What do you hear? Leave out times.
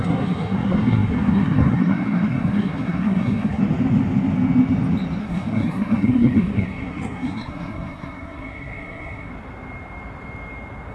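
Deutsche Bahn train passing on the tracks.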